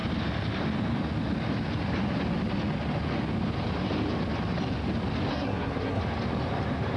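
EMD GP9 road-switcher's 16-cylinder 567 two-stroke diesel engine with its steady chant as the locomotive rolls past pulling freight cars, mixed with steady wheel noise on the rails.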